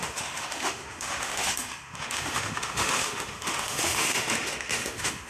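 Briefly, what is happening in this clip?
A puppy pawing, chewing and lying on a plastic bag of dry dog food, the bag crinkling and rustling in irregular bursts.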